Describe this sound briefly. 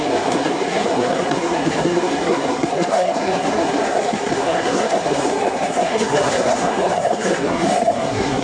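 Vintage passenger carriages of a steam-hauled heritage train rolling along the track, heard from on board: a steady rumble and rattle of wheels on rail.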